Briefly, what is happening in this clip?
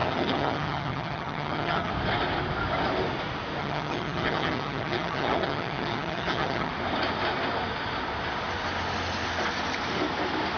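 Heavy diesel earthmoving machinery running: a loud, steady engine rumble with rattling.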